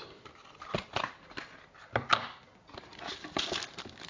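Cardboard box trays and paper inserts being handled and pulled apart: a string of irregular rustles, scrapes and light knocks.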